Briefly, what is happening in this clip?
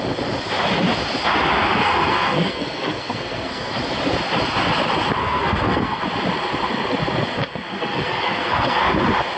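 Wind rushing over the microphone of a bicycle descending a paved highway at about 45 mph. It surges and dips in gusts.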